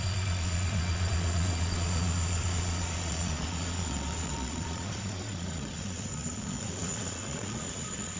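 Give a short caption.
Diesel locomotive hauling a passenger train past close by: a loud, steady low engine drone over the noise of the coaches running on the rails.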